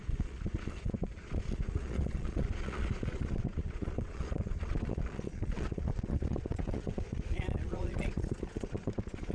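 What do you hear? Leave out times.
Esker Hayduke hardtail mountain bike descending a bumpy dirt trail: a continuous dense clatter of knocks and rattles as the tyres and frame hit braking bumps, with wind noise on the handlebar microphone.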